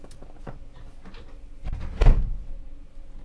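A few light clicks, then a single dull thump nearly two and a half seconds in: a vocal booth door shutting.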